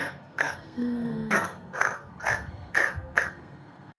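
A person's short, breathy vocal sounds, coming about twice a second, with a brief hummed tone about a second in.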